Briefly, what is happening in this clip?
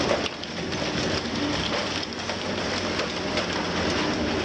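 Liebherr 954 high-reach demolition excavator working, its six-cylinder diesel engine running steadily under a continuous crackle and crunch of concrete being broken and debris falling.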